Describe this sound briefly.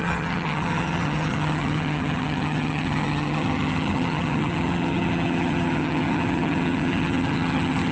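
Solis tractor's diesel engine working under load as it pulls a tined cultivator through hard, stony soil.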